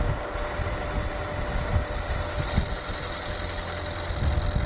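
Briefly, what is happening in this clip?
Milling machine running an end mill through a cast iron Chevy 292 six-cylinder cylinder head, cutting out the intake port area.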